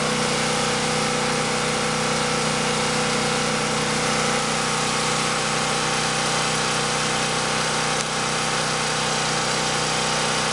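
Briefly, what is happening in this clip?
Champion 4000-watt portable generator's single-cylinder gasoline engine running steadily, echoing in a warehouse, while powering a 1000-watt electric heater.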